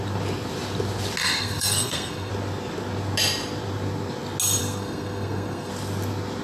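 A metal spoon clinking and scraping against a bowl while eating: several sharp clinks, three in quick succession about one and a half seconds in and a louder one about four and a half seconds in, over a faint steady low hum.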